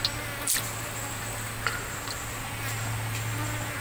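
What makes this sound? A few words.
insect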